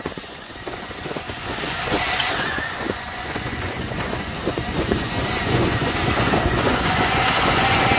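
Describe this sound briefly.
Battery-powered radio-controlled snowmobile running through snow: a small electric motor whining with a rattle of clicks from its tracks, growing louder as it comes closer.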